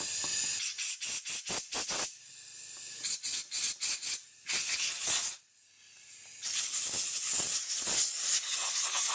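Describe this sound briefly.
Compressed-air blow gun hissing through the fuel and air passages of a Honda Shadow 1100 carburetor, drying out carburetor cleaner with the trigger only barely pulled.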